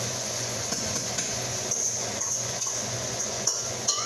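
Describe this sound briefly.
Jasmine rice being washed by hand in a stainless steel bowl: scattered clinks and knocks of the metal bowl as it is handled and tipped, over a steady background hum.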